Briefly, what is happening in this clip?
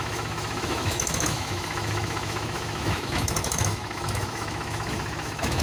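Mahindra tractor diesel engine running.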